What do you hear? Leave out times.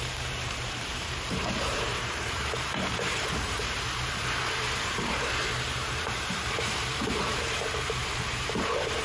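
Chicken, potatoes and tomato paste sizzling steadily in an oiled frying pan.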